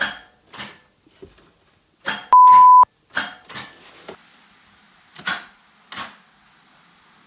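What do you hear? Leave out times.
Suzuki Samurai starter clicking repeatedly on turns of the key without the engine turning over, the classic clicky starter caused by a worn ignition switch.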